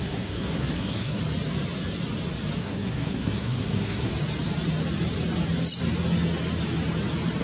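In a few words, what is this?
ambient noise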